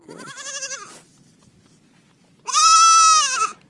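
A baby goat bleating twice: a short, quavering bleat, then a louder, longer one with a wavering pitch a couple of seconds later.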